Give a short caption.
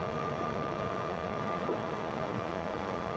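Cabin noise of a Bombardier CRJ on its landing rollout: a steady rush of air and engine noise from its rear-mounted turbofans, with a steady high whine running through it.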